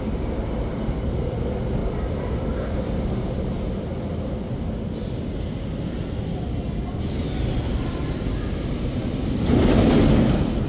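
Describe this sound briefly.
Bucharest Metro train rolling along the platform and coming to a stop: a steady rumble.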